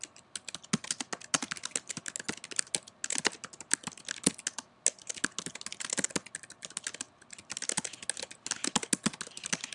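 Typing on a computer keyboard: quick, irregular runs of key clicks with a few brief pauses.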